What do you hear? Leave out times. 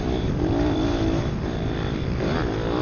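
Racing minibike engine heard from the rider's helmet, revving up and dropping back again and again as the bike accelerates, shifts and slows for the turns of a dirt track.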